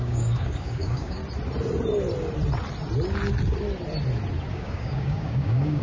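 Outdoor wind buffeting the microphone as a steady low rumble that rises and falls in gusts, with a few short, low rising-and-falling tones over it.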